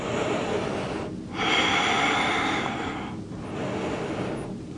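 A person breathing slowly and audibly in long, even breaths with short pauses between them; the second breath is the loudest. The breath is settling after an exerting yoga flow.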